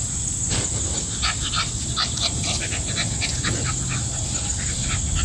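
An American Bully puppy panting faintly, a string of short quick breaths that is densest about one and a half seconds in.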